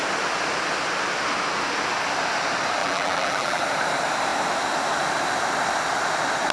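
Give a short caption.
Steady rush of water from a waterfall and a shallow rocky creek.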